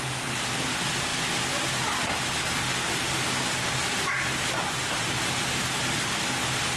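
Steady, fairly loud hiss with a low hum underneath. There is a short, faint, high-pitched chirp about halfway through and a couple of fainter ticks around it.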